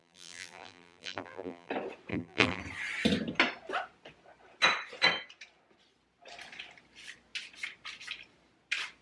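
Dishes and cutlery clattering and clinking as they are handled and set down, in irregular knocks. A couple of clinks ring briefly about four and a half seconds in, and after a short lull the handling goes on more lightly.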